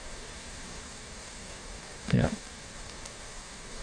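A few faint computer mouse clicks over quiet room hiss.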